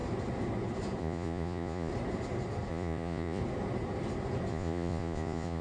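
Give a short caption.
ČD class 854 diesel-hydraulic railcar under way, heard from the driver's cab: a steady engine drone mixed with wheel and rail noise, with no marked change throughout.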